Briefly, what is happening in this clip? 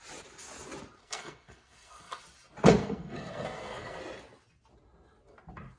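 Paper towel rubbing and wiping over an engine's crankcase and metal surfaces.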